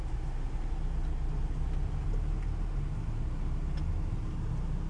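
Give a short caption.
Four-wheel-drive SUV driving over soft sand, heard from inside the cabin.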